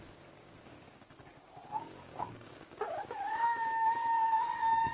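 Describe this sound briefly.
Hen giving two long, drawn-out calls.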